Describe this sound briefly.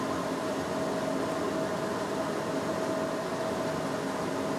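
Driverless rubber-tyred airport shuttle train running along its concrete guideway, heard from inside the cabin.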